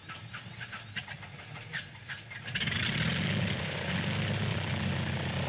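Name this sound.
aircraft engine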